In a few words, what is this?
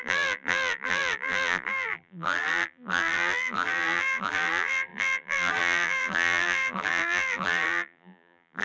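duck call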